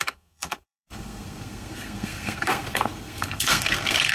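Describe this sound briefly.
Kitchen knife cutting on a wooden cutting board. First come scattered strokes as a roll of food is sliced into rounds.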